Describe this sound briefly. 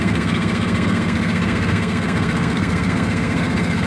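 Tour boat's engine running steadily, a low even hum with a fast regular throb, heard from on board.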